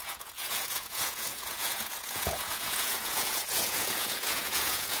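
Kraft-coloured tissue paper crinkling and rustling continuously as hands unfold it and pull it back to unwrap a parcel.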